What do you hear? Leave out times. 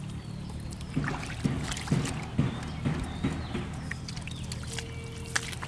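Hands and bare feet squelching and sloshing in wet mud and shallow muddy water, with irregular splashes and smacks while digging for catfish by hand.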